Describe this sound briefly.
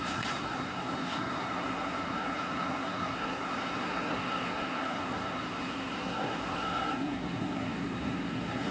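A steady mechanical hum, like a fan or motor running.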